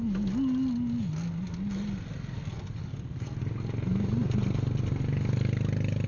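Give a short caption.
Small motorcycle engine of a passenger tricycle running along.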